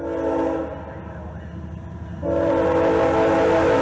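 CSX freight locomotive's air horn sounding a chord of several tones as it approaches a grade crossing. A short blast comes just after the start, then a long blast begins about halfway through and is held, louder.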